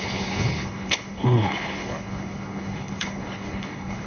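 A person sucking on a freshly cut, bleeding finger: a sharp mouth smack about a second in, a brief low 'mm' just after, and another smack near the end, over a faint steady hum.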